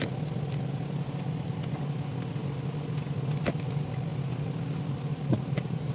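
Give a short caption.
Steady low hum with a few faint clicks and rustles as plastic wrap is handled.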